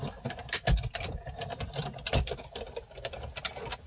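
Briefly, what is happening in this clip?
Hand-cranked die-cutting machine being turned, a die and card sandwich between cutting plates rolling through: a run of irregular clicks and knocks over a steady rumble.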